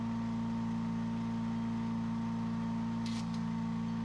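Small gasoline engine of a wood chipper running at a steady speed.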